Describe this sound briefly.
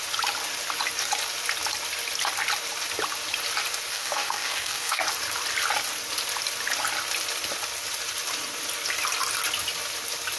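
Gongura leaves swished by hand in a steel bowl of water, with light splashes and clicks over a faint sizzle from the pan.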